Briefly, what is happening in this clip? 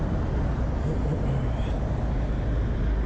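Steady rush of traffic from a busy road alongside, mixed with wind rushing on the microphone of a camera on a moving bicycle.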